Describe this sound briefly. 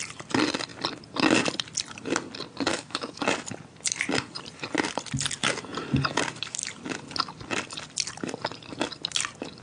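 Close-miked biting and chewing of a crisp Claussen kosher dill pickle spear: steady wet crunches throughout.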